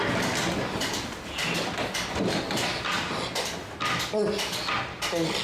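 Someone thrashing on a wooden bed: a rapid, irregular run of knocks and fabric rustling, with a few short vocal grunts.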